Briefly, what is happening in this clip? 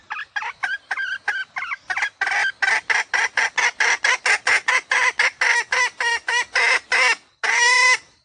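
Female red junglefowl hen calling.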